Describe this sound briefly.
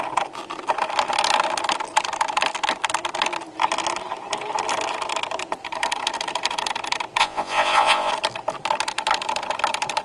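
Hand screwdriver driving the mounting screws of a 16.5 cm component speaker into its plastic adaptor ring in a car door.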